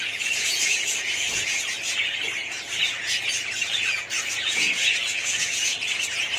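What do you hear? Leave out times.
A colony of budgerigars chirping and chattering, many short calls overlapping in a dense, unbroken chatter with occasional squawks.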